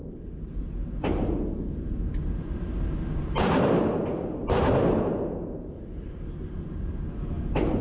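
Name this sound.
gunshots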